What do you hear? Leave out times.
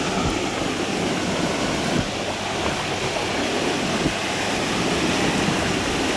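A small waterfall pouring into a rock pool close by, a steady rushing of water.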